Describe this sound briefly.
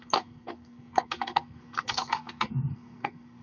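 Typing on a computer keyboard: quick irregular runs of keystrokes with short pauses between them, over a faint steady hum.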